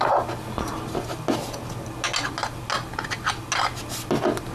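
Chunky plastic interlocking jigsaw-puzzle blocks knocking and clicking against each other and the tabletop as they are pulled apart and swapped. The clicks come singly and in small clusters at irregular intervals.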